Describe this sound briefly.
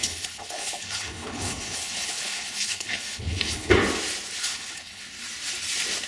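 Climbing harnesses and gear being put on.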